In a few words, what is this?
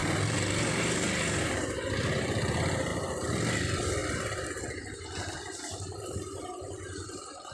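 engine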